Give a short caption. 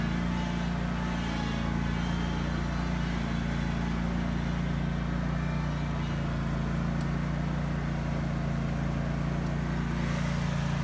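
Scag Tiger Cat zero-turn mower's engine running steadily.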